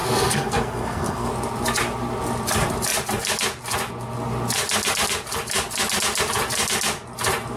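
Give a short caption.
1972 Smith Corona Coronet Automatic 12 electric typewriter: its motor hums steadily, with a few scattered clicks.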